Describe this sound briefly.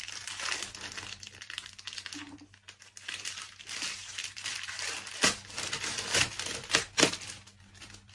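Clear plastic saree packaging crinkling and rustling as the pouch is pulled open and handled.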